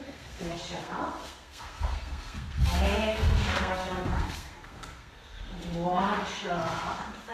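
Speech: a woman's voice in two stretches, about two and a half seconds in and again about five and a half seconds in, with quieter gaps between.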